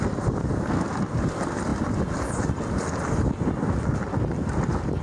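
Strong wind buffeting the microphone, with the half-hoisted headsail flapping and rustling in the gusts.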